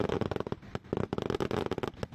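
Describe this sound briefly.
Daytime fireworks display: a few scattered bangs.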